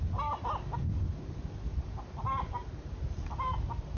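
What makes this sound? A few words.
chicken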